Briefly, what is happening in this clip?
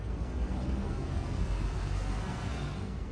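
Street traffic noise, steady.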